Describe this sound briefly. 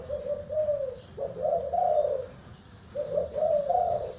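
Spotted dove cooing over and over: deep, throaty phrases of arched notes following one another closely.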